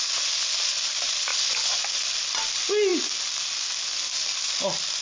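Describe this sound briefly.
Chopped onion, jalapeño and green onion sizzling steadily in hot olive oil in a nonstick wok on medium heat. A spatula stirs them, scraping and ticking against the pan.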